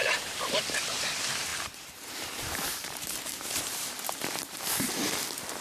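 An excited Siberian husky whining and yelping on its leash. About two seconds in this gives way to brush rustling and twigs crackling underfoot as the dog and walker push through forest undergrowth.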